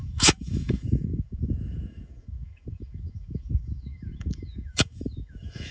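Sharp clicks from the PSA JAKL's mil-spec trigger group being worked dry: two clicks close together at the start, then one more about five seconds in. Low handling and wind rumble fill the gaps between them.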